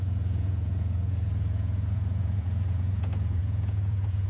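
A small engine running steadily with a low hum, its pitch shifting slightly near the end. There is a brief click about three seconds in.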